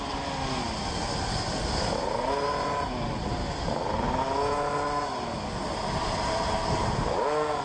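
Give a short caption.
Go-kart engine revving up and falling back again and again as the kart accelerates along the straights and lifts off for the corners.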